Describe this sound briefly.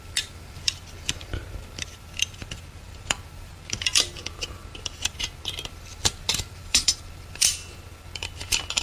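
Irregular small clicks and scrapes of a thin metal tool and fingers working at the scroll-wheel spring and plastic housing of an opened wireless mouse.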